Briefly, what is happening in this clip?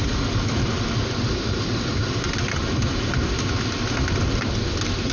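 Steady rush of airflow over a glider's canopy, heard from inside the cockpit, with scattered light ticks early on.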